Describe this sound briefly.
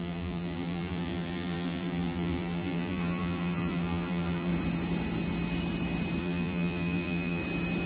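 2005 Haas GR-710 CNC gantry router's spindle running an end mill along an aluminium I-beam: a steady machining noise over a low hum.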